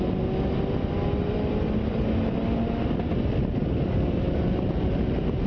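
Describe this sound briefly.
Turbocharged Mitsubishi Galant VR-4 four-cylinder engine at a drag-strip launch.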